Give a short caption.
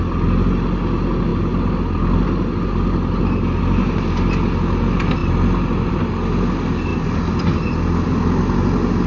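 JCB 3DX backhoe loader's diesel engine working under load as the front loader pushes and lifts soil.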